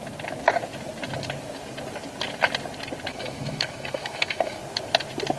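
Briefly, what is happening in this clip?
Underwater ambience picked up through an action camera's waterproof housing on the sea floor.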